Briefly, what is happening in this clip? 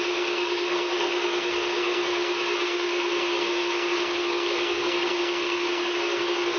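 Bosch portable table saw switched on and cutting a thick wooden board.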